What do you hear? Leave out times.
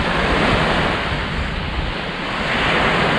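Small sea waves breaking and washing up a sandy beach.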